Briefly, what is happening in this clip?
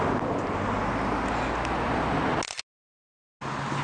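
Yamaha SR single-cylinder motorcycle engines idling steadily.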